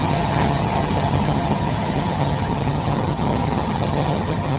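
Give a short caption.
Express passenger train running at speed, heard from inside a coach by the window: a steady, loud rumble and rattle of the wheels and carriage on the track.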